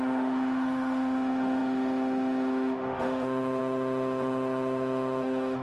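Colorado Rapids stadium goal horn blasting a chord of several steady tones in long blasts, breaking briefly about three seconds in and again near the end.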